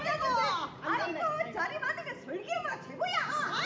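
Two women laughing loudly with high-pitched squeals, their voices swooping up and down in pitch.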